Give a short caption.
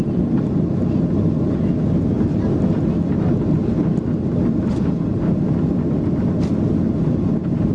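Inside the cabin of a Boeing 737-800 during the take-off roll: its CFM56-7B turbofans at take-off thrust and the rolling wheels make a steady, loud rumble, with a few faint clicks.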